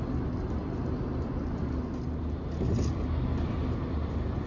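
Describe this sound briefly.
Steady road and engine noise heard inside a moving car's cabin at highway speed, mostly a low rumble.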